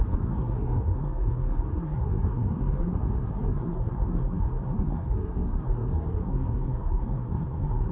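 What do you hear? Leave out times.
Steady low rumble of engine and road noise from inside a moving car.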